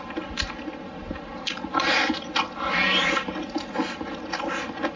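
Close-up eating sounds: a person chewing and smacking a mouthful of rice, with sharp clicks of wooden chopsticks against a ceramic bowl scattered through, and two longer wet smacking stretches about two and three seconds in.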